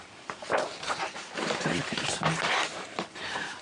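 Paper pages of a paperback colouring book being turned and handled: a run of rustles and crackles, with two sharp paper snaps about halfway through.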